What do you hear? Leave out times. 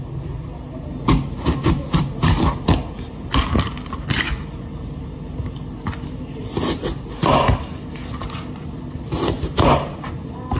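Kitchen knife chopping an apple into small pieces on a cutting board: irregular sharp knocks of the blade through the fruit onto the board, some in quick clusters.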